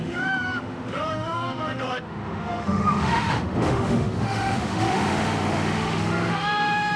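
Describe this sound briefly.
Chevrolet Camaro driven hard: the engine revving up and down and the tyres squealing, with a man shouting and screaming in panic over it.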